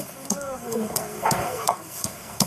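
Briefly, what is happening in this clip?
Wooden pestle pounding ginger slices in a wooden mortar.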